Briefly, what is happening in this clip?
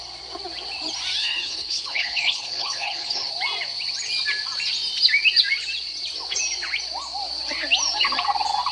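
Swamp wildlife soundscape: many short bird chirps and calls over a steady high-pitched drone.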